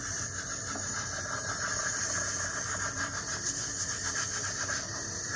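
Steady hiss of shower water running.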